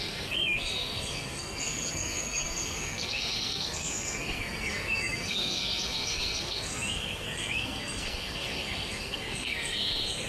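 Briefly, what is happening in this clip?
A dense outdoor chorus of many high-pitched rapid trills from calling animals, overlapping one another without a break.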